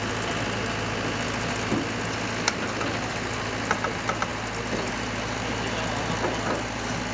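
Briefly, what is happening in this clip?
A vehicle engine idling with a steady low hum, under faint voices.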